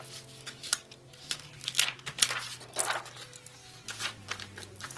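Sheets of printer paper rustling and crinkling as they are handled and shifted, in irregular short, sharp scratchy strokes.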